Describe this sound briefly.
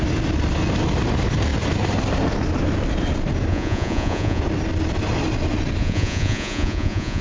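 Double-stack container train's loaded well cars rolling past: a loud, steady rumble of steel wheels on rail, with irregular clatter and rattling from the cars.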